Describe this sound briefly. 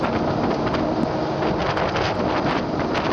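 Wind buffeting the microphone over steady water splashing and lapping against a small boat's hull, full of rapid small splashes.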